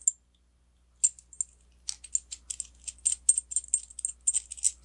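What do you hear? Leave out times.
Small metal parts clicking and clinking in the hands as a V-band clamp and its flange hardware are worked apart. A few scattered clicks come first.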